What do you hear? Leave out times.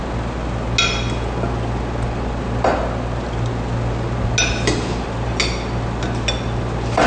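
A stainless steel ladle clinking and scraping against a ceramic bowl and the blender jar as cooked yam pieces are scooped across.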